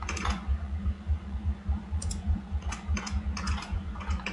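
Computer keyboard typing in quick, irregular keystrokes over a steady low hum.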